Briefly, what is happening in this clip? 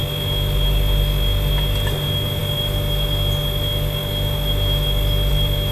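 Steady electrical hum with a high-pitched whine held over it.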